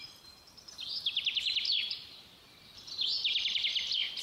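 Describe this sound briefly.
A small songbird singing.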